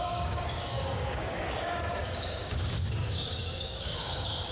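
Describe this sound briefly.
A basketball bouncing on a hardwood gym floor with repeated thuds, among indistinct voices of players and spectators, echoing in a large gym.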